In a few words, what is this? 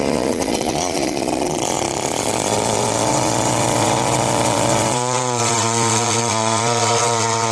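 chainsaw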